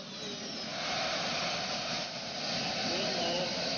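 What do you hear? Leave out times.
Twin JetCat P80 model jet turbines of a large RC Bombardier CRJ 200 running on the ground with a loud, steady whine.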